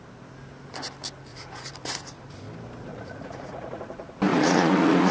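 A car rolling slowly up a car ferry's loading ramp onto the vehicle deck, heard from inside the cabin: a low engine hum with a few light knocks and rattles. Near the end, a much louder steady drone with a low hum sets in suddenly.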